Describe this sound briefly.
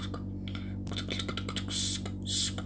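Fingers tapping on a phone's touchscreen close to its microphone.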